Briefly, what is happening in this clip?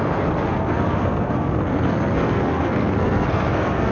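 Steady rush of wind on the microphone of a moving motorcycle, with road noise beneath.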